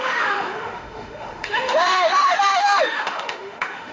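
Several people shouting and yelling outdoors, loudest and most overlapping from about one and a half to three seconds in, with a brief thump near two seconds.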